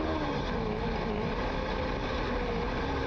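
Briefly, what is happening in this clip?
Autocross race car engine running hard, its revs climbing and falling repeatedly through gear changes and corners.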